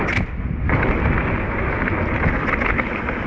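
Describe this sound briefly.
Wind rushing over the camera microphone and mountain-bike tyres rolling fast over a dirt trail and wooden berm, a steady rushing noise that dips briefly several times.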